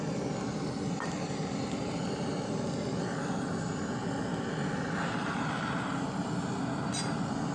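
NA-186 butane torch on a NaMilux gas canister burning with a steady whoosh as its flame singes the hair off beef skin. A single sharp click about a second in.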